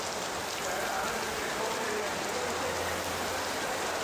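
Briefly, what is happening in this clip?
Steady rain falling on a roof, an even hiss that holds without a break.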